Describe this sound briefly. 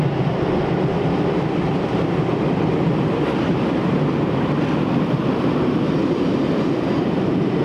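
A pair of Class 37 diesel locomotives, each with an English Electric V12 engine, working the test train over a bridge.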